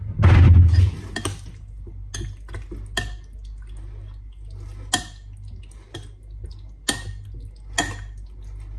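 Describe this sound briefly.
Metal spoon clinking and scraping against a glass mixing bowl while chicken pieces are stirred in a thick yogurt-spice marinade.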